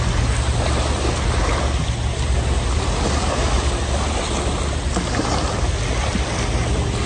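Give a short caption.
Small waves lapping and washing up on a sandy shore, under a steady rumble of wind on the microphone.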